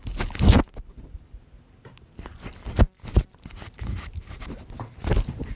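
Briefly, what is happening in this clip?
A dog licking a treat-smeared mini camera right against its microphone: wet tongue slaps and scrapes on the housing.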